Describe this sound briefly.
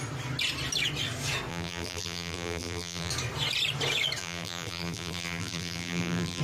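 Budgerigars chattering: a continuous stream of rapid high chirps and squawks from several birds.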